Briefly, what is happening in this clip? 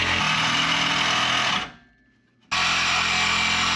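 DeWalt 20V brushless cordless reciprocating saw cutting through an exhaust pipe. It runs in two bursts.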